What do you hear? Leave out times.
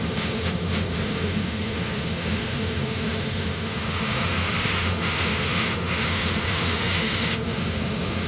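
Gravity-feed airbrush spraying paint in short, repeated bursts of hiss over a steady low hum.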